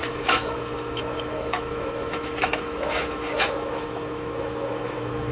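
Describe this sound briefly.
A few sharp clicks and taps of soldering tools being handled at a circuit board.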